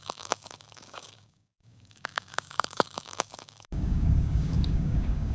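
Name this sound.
room hum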